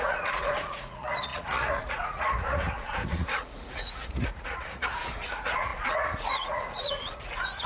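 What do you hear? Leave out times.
Belgian Malinois whining and panting quietly as it walks at heel.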